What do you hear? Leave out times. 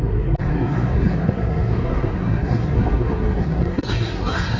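Car cabin road noise: the engine and tyres run steadily at road speed, heard from inside the car.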